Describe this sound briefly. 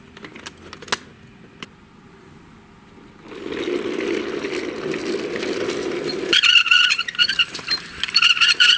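Toy car-carrier truck with die-cast cars being handled and rolled across the floor.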